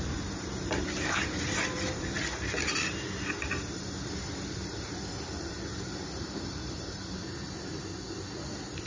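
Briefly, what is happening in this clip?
Steel spoon stirring thick batter in a stainless-steel bowl.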